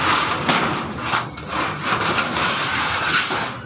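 Rusty corrugated iron roof sheeting scraping and grating as it is dragged and pulled off the roof, in several long rasping strokes that stop just before the end.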